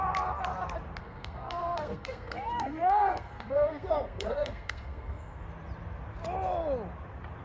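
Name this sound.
clapping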